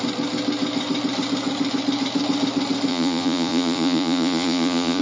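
Vintage black Singer electric sewing machine running at a steady speed, its motor humming under a fast, even clatter of needle strokes as it stitches a fabric shoulder strap.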